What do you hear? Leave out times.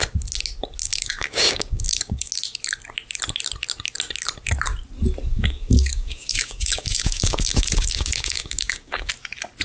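Wet ASMR mouth sounds made right at a Blue Yeti condenser microphone: a dense run of sharp tongue and lip clicks and smacks, with a few longer, softer breathy stretches.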